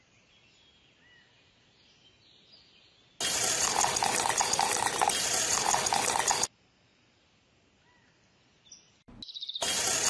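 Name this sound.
cement pouring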